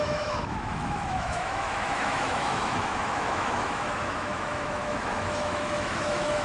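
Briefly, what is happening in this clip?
Zürich tram running through a curve, heard from an open window.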